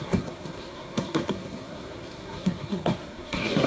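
Typing on a laptop keyboard: scattered, irregular key clicks.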